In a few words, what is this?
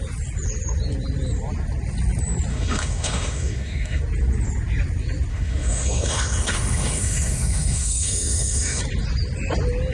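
wind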